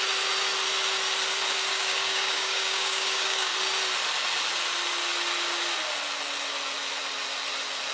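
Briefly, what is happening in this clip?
Cordless drill running continuously as it drills out a broken bolt stuck in a moped's center stand mount.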